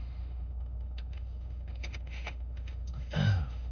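A man drinking from a plastic bottle, with small clicks of handling and swallowing. About three seconds in comes a short voiced exhale falling in pitch, and near the end a sharp click. A steady low hum of the car interior runs underneath.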